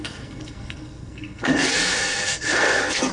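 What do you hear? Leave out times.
A man straining with all his effort to lift a heavy fixture.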